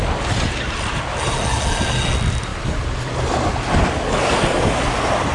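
Wind buffeting the microphone, with waves washing underneath.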